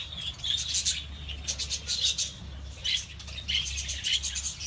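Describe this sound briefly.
A flock of budgerigars chattering with a dense, continuous stream of short chirps, with wings flapping as birds flutter about.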